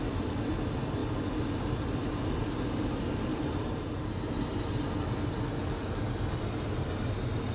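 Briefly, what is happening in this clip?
Steady cabin noise of an Airbus A380 in flight: a low rumble of airflow and engines.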